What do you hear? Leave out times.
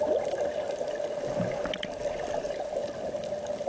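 Underwater sound picked up through an action camera's waterproof housing while snorkeling. Water gurgles and sloshes.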